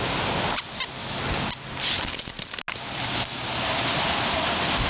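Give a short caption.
Dog mouthing and shaking a plush toy, with a few short high squeaks and soft clicks, over a steady rushing noise.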